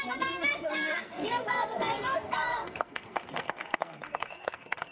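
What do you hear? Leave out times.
Girls' voices shouting a short call-and-response chant in unison into microphones, in several quick phrases.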